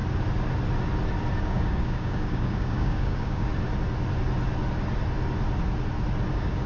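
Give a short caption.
Steady drone of a semi-truck's diesel engine and road noise, heard from inside the cab while driving at a constant speed.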